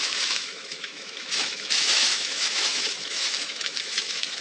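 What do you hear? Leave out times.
Cooking fire in an earthen stove, an uneven hiss with scattered small crackles.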